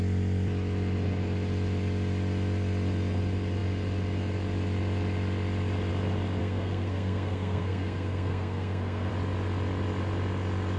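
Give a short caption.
Boat's outboard motor running steadily at cruising speed, its pitch and level unchanging.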